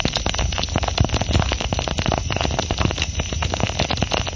Sound effects > Objects / House appliances
A hydrophone recording of water running from a tap into a bathroom sink.